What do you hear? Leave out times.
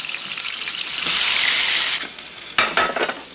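Steaks sizzling in a hot frying pan.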